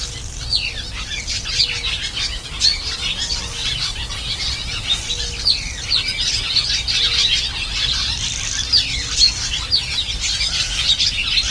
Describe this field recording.
Kienitz, river Oder, Oderbruch, early morning, swallows gathering in a tree, they're about to leave, summer's over. Heard on the balcony of a guesthouse. (Sony PCM D50, DPA4060)